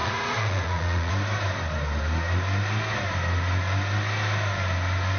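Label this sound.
car engine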